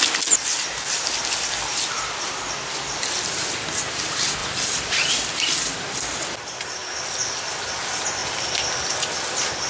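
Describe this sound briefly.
Hands working craft materials in a build: a busy run of irregular crisp clicks, snips and rustles.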